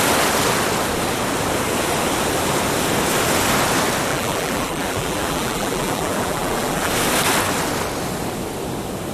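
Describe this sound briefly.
Steady rush of ocean surf.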